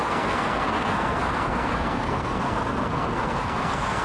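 Steady traffic noise from a busy multi-lane road: a continuous wash of tyre and engine sound from many passing cars.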